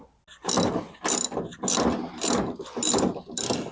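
Hand socket ratchet with an extension clicking as it is swung back and forth, loosening a bumper screw up inside the wheel well. It makes six quick runs of clicks, a little under two a second, starting about half a second in.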